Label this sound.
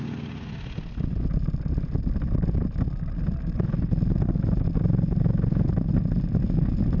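motorcycle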